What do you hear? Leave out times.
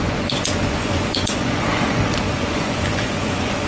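Small tactile push-buttons on a handheld 3D-printed LoRa pager being pressed, each press a sharp double click of press and release.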